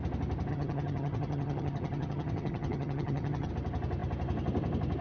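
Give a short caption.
Small boat engine running steadily with a fast, even chugging.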